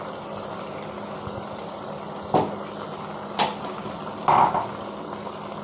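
Chicken pieces frying in oil in a karahi with a steady sizzle as a wet green chilli and onion paste goes in. Three knocks of a utensil against the pan come about two and a half, three and a half and four and a half seconds in, the last the loudest.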